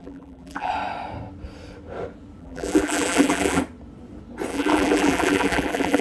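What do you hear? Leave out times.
A person slurping noodle soup loudly from a bowl.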